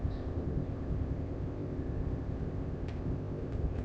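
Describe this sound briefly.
Inside a moving Siemens Nexas electric train: the steady low rumble of the carriage running along the track, with a few sharp clicks and knocks scattered through it.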